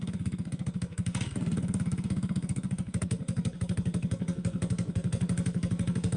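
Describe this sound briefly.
Suzuki GN400's single-cylinder four-stroke engine running through its header pipe welded to a slip-on muffler.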